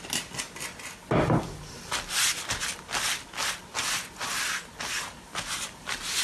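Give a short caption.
Palms rubbing oil over a soaked lotus leaf.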